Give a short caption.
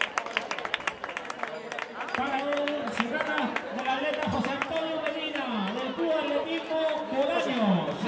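A man's voice speaking continuously and excitedly, an announcer commenting on runners as they finish.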